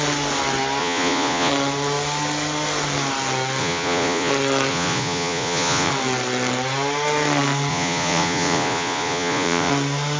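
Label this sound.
string trimmer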